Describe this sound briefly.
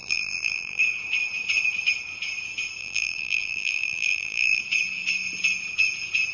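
Sleigh bells jingling continuously.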